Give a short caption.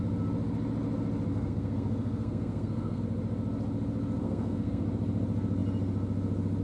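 Narrow boat's inboard engine running steadily at low cruising revs, a constant low drone that swells slightly now and then.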